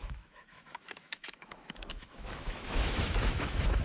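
Leaves and branches rustling as someone pushes through dense brush, building from about halfway through into a loud rustle with a low rumble of wind or handling on the microphone. A few sharp clicks come about a second in.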